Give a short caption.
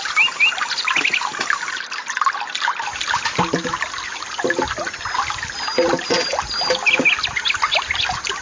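Water trickling steadily, with birds chirping in short trills now and then and scattered knocks of bamboo poles being handled and set down.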